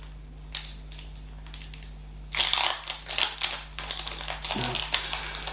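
Foil booster pack of Pokémon cards being crinkled and torn open. Scattered rustles and clicks, with the loudest tearing crinkle about two and a half seconds in.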